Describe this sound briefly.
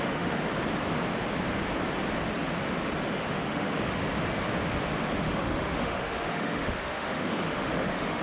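Steady wind buffeting the microphone, over the continuous wash of ocean surf breaking on rocks.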